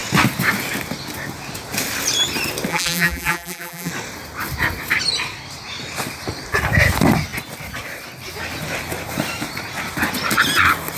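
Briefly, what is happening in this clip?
A dog at play: scattered short dog noises and scuffles.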